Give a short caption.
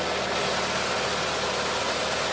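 Car engine idling steadily under an open hood, with the headlights, blower and other accessories switched on as electrical load on the alternator.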